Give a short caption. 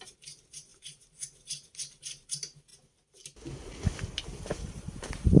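Handling noise from a hand-held brushless motor and propeller rig.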